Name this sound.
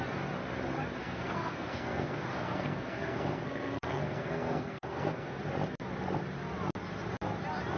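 truck engine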